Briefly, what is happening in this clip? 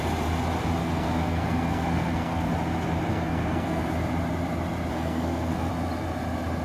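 Yanmar AW70GV combine harvester cutting and threshing rice close by.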